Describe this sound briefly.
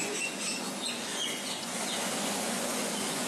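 Crayon scratching on paper as a green crayon colours and outlines a drawing.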